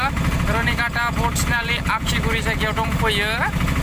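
Engine of a moving vehicle running steadily beneath a voice speaking, heard from inside the vehicle.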